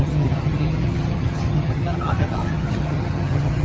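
Outdoor street ambience: a steady low rumble with faint, distant voices.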